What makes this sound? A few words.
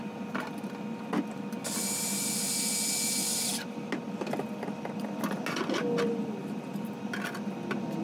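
electric screwdriver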